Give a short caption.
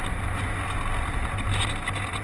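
Steady rush of airflow and airframe vibration from a ParkZone Radian RC glider in flight, with a constant low hum and a few brief clicks.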